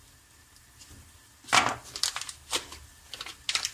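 Paper butter wrapper crinkling and crackling as it is peeled open, in a quick run of sharp rustles starting a little before halfway through.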